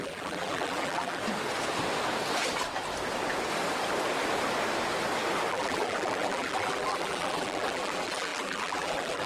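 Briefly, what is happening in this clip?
Rough inlet water and breaking waves, a steady loud rushing wash, with a few faint sharp clicks scattered through it.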